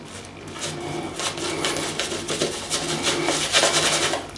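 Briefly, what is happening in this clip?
Shaving brush scrubbing soap lather around the face: soft, irregular wet rubbing and swishing strokes.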